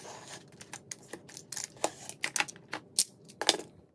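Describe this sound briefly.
Plastic blister pack being cut open with a snap-off utility knife.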